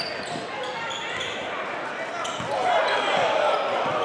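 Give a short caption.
Live gym sound from a high school basketball game: a crowd talking and shouting over the play, with a few thuds of the ball bouncing.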